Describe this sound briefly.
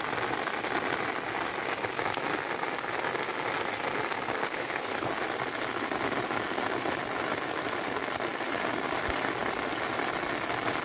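Steady rain falling onto shallow water, the drops striking the water's surface.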